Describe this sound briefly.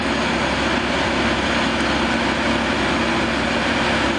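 Engine of a track-mounted rail welding machine running steadily: an unbroken mechanical hum with a few constant tones through it.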